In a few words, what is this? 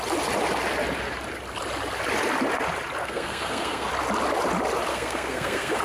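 ocean waves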